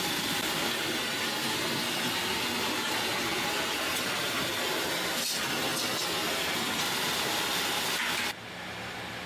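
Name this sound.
running water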